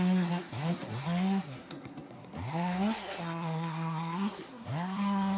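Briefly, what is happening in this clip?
Chainsaw running at full throttle in stretches. Several times its pitch falls away and glides back up as the throttle is let off and squeezed again, and the pitch wavers unevenly in the later part.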